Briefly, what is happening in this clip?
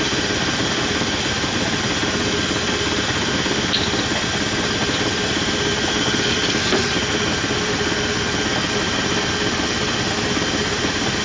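Hardinge lathe running steadily, its spindle turning a part in the collet with a constant mechanical whir and several steady whining tones. A few faint brief noises stand out over it.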